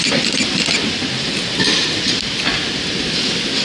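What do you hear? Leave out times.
Vintage Amsterdam tram with its trailer passing at low speed: a steady running noise.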